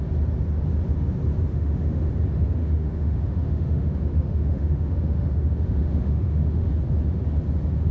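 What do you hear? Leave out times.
Steady low rumble of a car's tyres and engine heard from inside the cabin while cruising on a highway.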